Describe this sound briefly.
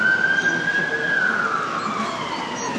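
A siren wailing in a slow rise and fall.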